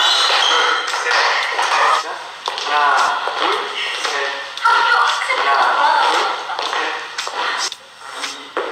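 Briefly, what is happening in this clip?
Several people's voices talking and calling out over one another, with scattered sharp taps and claps.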